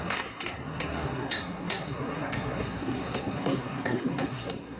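Irregular metallic knocks and clanks, about ten in five seconds, several leaving a brief high ring, from metal sand-moulding flasks of freshly poured cow-bell moulds being knocked and handled.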